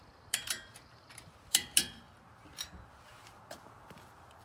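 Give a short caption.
Ratchet wrench and socket clicking in short irregular runs with a metallic ring as the wheel spacer's lug nuts are tightened onto the hub, ending with one louder click.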